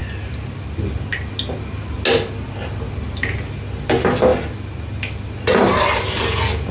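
Steel spoon stirring thin masala oats in a stainless steel bowl: wet sloshing and scraping in two stretches, with one sharp clink of spoon against the bowl about two seconds in.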